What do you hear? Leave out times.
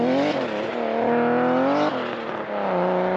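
Turbocharged BMW E30's exhaust as the engine is revved over and over, its pitch climbing and falling away many times.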